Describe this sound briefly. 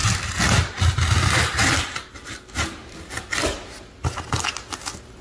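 Utility knife blade slicing through packing tape on a cardboard box.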